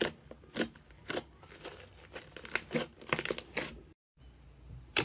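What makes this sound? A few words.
slime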